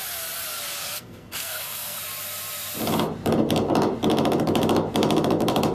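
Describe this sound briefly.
Cordless drill spinning a wooden disc on a threaded rod.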